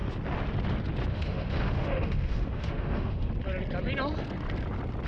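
Steady low rumble of wind on a handlebar-mounted action camera's microphone, mixed with the noise of bicycle tyres rolling slowly over loose gravel.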